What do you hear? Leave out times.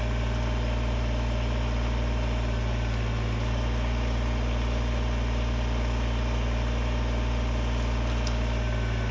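Kubota BX23S compact tractor's three-cylinder diesel engine running steadily while its backhoe digs, the note shifting slightly now and then as the load changes.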